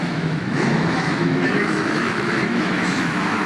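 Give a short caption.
A pack of 250-class motocross bikes racing, several engines revving up and down at once in overlapping, wavering notes.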